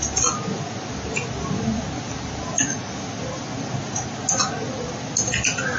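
A few faint, sparse clicks of computer keyboard keystrokes, about half a dozen spread over several seconds, over near silence.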